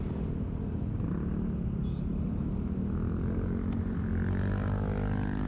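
Motor traffic running close by on a busy road, steady and loud. About four seconds in, one engine rises in pitch as it speeds up.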